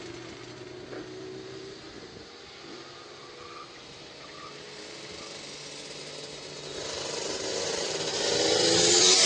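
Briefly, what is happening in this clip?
Yamaha Banshee 350 quads' two-stroke twin engines, fitted with aftermarket FMF and Pro Circuit exhausts, revving in the distance.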